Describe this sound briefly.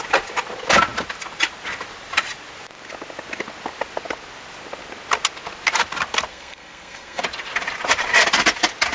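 Scattered clicks and knocks of parts being handled.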